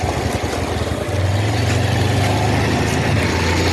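Small TVS scooter engine running steadily while ridden with two people aboard, a low hum that grows louder about a second in, with road and wind noise.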